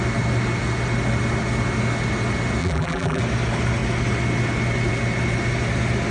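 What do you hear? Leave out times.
Steady low hum of running reef-aquarium pumps and equipment.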